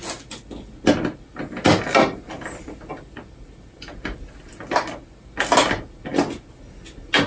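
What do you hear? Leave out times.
Irregular sharp clicks and clacks of plastic and metal as the windscreen on a BMW R1200GS Adventure is worked down by hand to its lowest setting.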